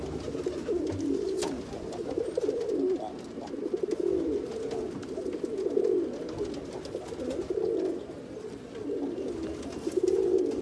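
Several tippler pigeons cooing, their low coos overlapping one another without a break.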